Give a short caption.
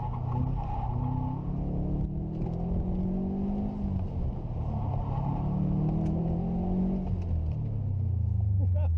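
Subaru WRX STI's turbocharged 2.5-litre flat-four heard from inside the cabin, driven hard: the engine revs climb and fall again and again as the driver accelerates, lifts and shifts.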